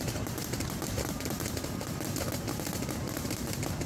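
Aerial fireworks finale: a dense, rapid string of sharp reports and crackles from bursting shells, several a second, with no break.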